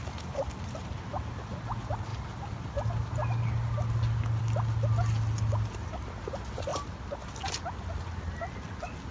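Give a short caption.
Guinea pigs chewing grass and rustling through dry leaves, making rapid crunching and clicking.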